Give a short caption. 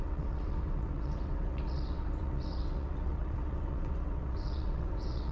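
Engine-driven compressor of a sandblasting rig running steadily with a low hum.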